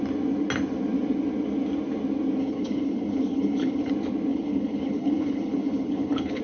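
A single sharp, ringing hammer blow on steel at the anvil, then a lighter metallic clink about a second later, as a punch is driven through red-hot mild steel bar. After that a steady low hum, with a few faint clinks near the end as the hot bar is shifted on the anvil.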